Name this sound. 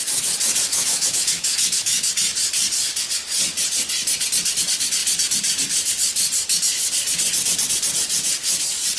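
charcoal on paper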